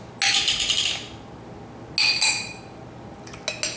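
The lid of a glass jar of sweet relish being twisted off with a short gritty scraping rattle, then two sharp knocks and a few light clinks of a utensil against the glass jar.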